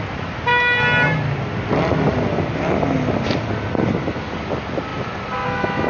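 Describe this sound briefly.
Car horns honking in a traffic jam over steady traffic noise.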